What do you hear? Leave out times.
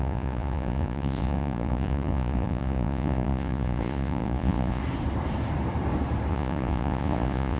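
Moscow-2020 (81-775/776/777) metro train running at speed between stations, heard from inside the car: a steady low rumble of wheels and traction motors.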